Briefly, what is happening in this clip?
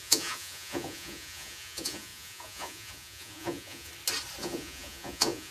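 Pak choi being stir-fried in a wok: a spatula scrapes and knocks against the pan in irregular clicks and scrapes, over a soft, steady sizzle of frying.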